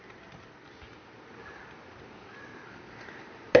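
Dry flattened rice (aval) poured from a plastic bowl into a steel pot of sweet syrup: a faint soft rustle of the flakes. A sharp knock sounds just before the end.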